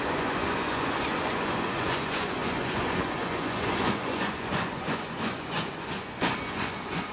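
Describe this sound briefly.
Freight flatcars loaded with steel coils rolling past at close range, their wheels rumbling and clattering over the rail joints.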